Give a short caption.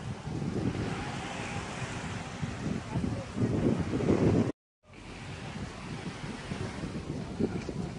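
Gentle surf washing onto a sandy beach, with wind buffeting the microphone.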